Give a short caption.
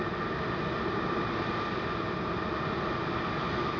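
F-35A Lightning II's F135 turbofan running at low power while taxiing and parking: a steady rushing noise with a high-pitched whine. The whine's pitch jumps abruptly a few times.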